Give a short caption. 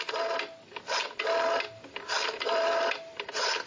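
Rotary-dial telephone being dialled.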